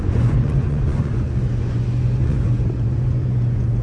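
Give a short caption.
Straight-piped BMW N54 3.0-litre twin-turbo straight-six droning steadily, heard from inside the cabin.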